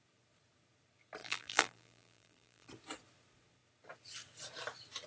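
Stiff paper flashcards being handled and swapped: a few soft taps and rustles of card, in two short groups and then a longer cluster of light rustling near the end.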